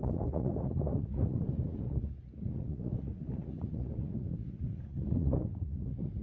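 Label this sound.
wind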